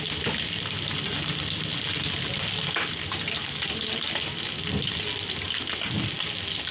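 Marinated silver anchovies shallow-frying in hot oil on a tava, their second side frying just after being turned. A steady sizzle with frequent crackles and pops, and one sharper pop about two and a half seconds in.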